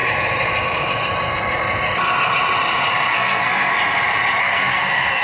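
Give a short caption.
Recorded diesel engine sound from an HO-scale model locomotive's DCC sound decoder.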